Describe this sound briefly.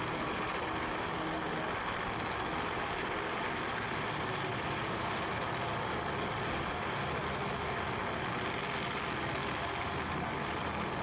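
Drag race car engines idling steadily, with no revving or launch.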